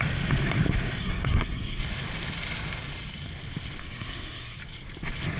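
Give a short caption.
Skis sliding and scraping over packed snow, with wind rumbling on the camera's microphone.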